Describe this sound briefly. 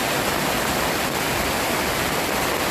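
Heavy rain falling steadily onto standing floodwater, an even, unbroken hiss.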